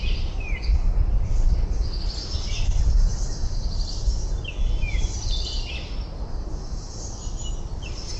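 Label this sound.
birds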